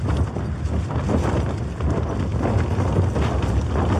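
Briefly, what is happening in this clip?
Gale-force wind buffeting a Hilleberg tent, heard from inside: a continuous rushing roar with the fabric repeatedly flapping and snapping in the gusts.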